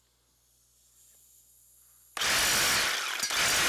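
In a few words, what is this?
drill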